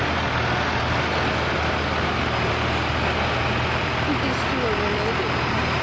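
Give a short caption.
Farm tractors driving past one after another, their engines running with a steady low drone.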